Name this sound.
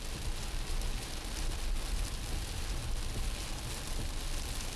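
rain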